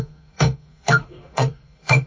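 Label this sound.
metronome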